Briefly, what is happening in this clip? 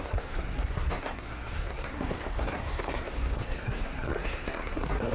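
Heavy rain falling, an even hiss broken by frequent sharp drop taps.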